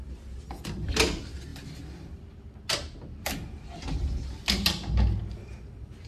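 A closet door with a round knob being opened and handled: several sharp clicks and knocks, with a few dull thumps among them.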